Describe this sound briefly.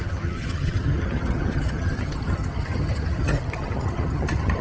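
Street ambience heard while walking along a narrow shopping street.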